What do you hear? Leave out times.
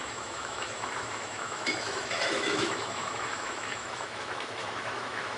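Biryani rice and chicken boiling in an aluminium pot, a steady bubbling, while a slotted metal spoon stirs through it with scraping strokes.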